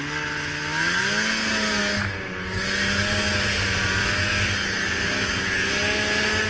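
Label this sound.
snowmobile engine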